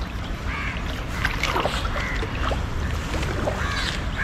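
River water lapping and gurgling against the hull of a small fibreglass boat afloat in a fairly strong current, with scattered small splashes and drips over a steady low rumble.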